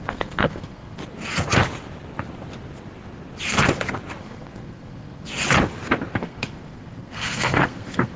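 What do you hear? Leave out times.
Paper pages of a book rustling as a hand handles and turns them.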